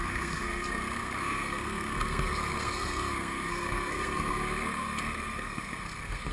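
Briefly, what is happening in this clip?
Go-kart engine heard from on board, running continuously, its pitch rising and falling over and over as the kart speeds up and slows through the turns.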